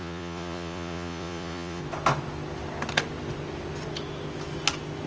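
A steady low electrical hum of running equipment, with a few sharp clicks and knocks, the loudest about two seconds in, as a motherboard and tools are handled on a workbench.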